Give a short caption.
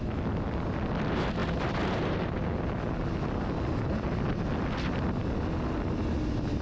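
Honda CBR1000RR's inline-four engine cruising at highway speed, heard from the rider's seat under steady wind rush on the microphone.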